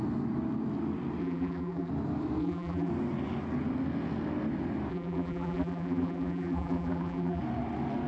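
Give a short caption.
A pack of F1 stock cars racing, their big V8 engines running loud and continuous, the pitch rising again and again as cars accelerate out of the bends.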